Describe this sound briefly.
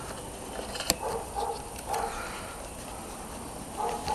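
A few clicks and rustles from the camera being handled, with several short, faint animal calls in the background.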